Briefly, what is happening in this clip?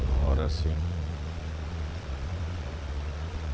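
Steady low rumble of road traffic.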